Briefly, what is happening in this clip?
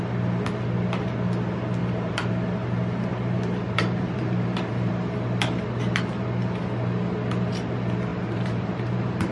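Metal spatulas scraping over a sheet of ice cream frozen on a steel cold plate, with sharp irregular clicks of the blades knocking the plate.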